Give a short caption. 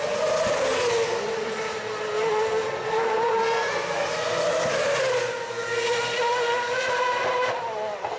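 2010 Formula One cars' 2.4-litre V8 engines passing one after another at high revs. Their pitch rises and falls over and over as they accelerate, shift and brake, with several cars often heard at once.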